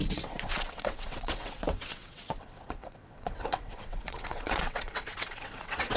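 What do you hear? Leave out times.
Foil trading-card pack wrappers crinkling and crackling as a stack of packs is handled.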